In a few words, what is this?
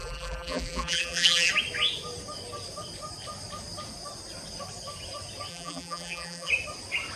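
birds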